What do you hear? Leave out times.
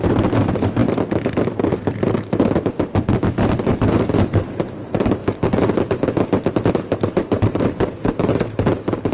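Fireworks finale barrage heard close to the launch site: rapid, overlapping bangs of shells being fired and bursting.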